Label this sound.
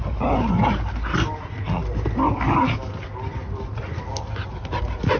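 dog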